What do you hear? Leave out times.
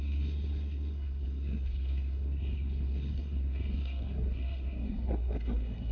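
Kawasaki stand-up jet ski's engine running steadily under way, a deep drone with its pitch shifting slightly.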